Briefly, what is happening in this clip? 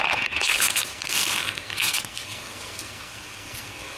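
Corgi puppy and a larger dog play-fighting, with short dog noises and scuffling.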